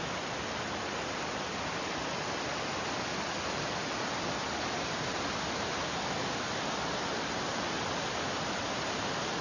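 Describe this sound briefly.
Rushing river water: a steady, even rush of whitewater that grows slightly louder through the stretch.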